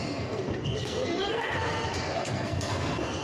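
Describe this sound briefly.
Badminton doubles rally in a large echoing hall: rackets striking the shuttlecock, shoes squeaking on the court, and players' voices.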